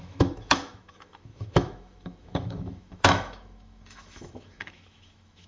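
Sharp plastic knocks and clacks as a Stampin' Up! Stamparatus stamp-positioning tool is picked up and handled on the table. About half a dozen separate hits come in the first three and a half seconds, the loudest just after three seconds, then lighter handling noise.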